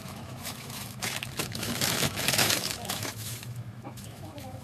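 Plastic crinkling and rustling with soil crunching as herbs are potted: a trowel digs in potting soil inside a plastic-lined basket and a basil plant is lifted out, loudest about two to three and a half seconds in.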